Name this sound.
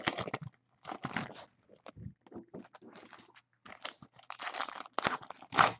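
foil wrapper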